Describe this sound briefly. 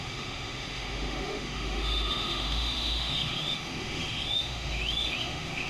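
Motorcycle riding through dense street traffic: its small engine running, with nearby trucks and motorbikes.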